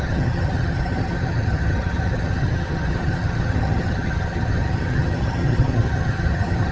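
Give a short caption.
Road traffic of tractors and cars running steadily along a highway, a continuous low engine rumble.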